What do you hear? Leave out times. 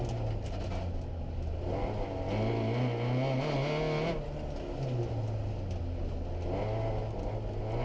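Citroën Saxo VTS rally car's 1.6-litre four-cylinder engine heard from inside the cabin, revving hard: its pitch climbs under acceleration and drops again with each gear change or lift, over and over.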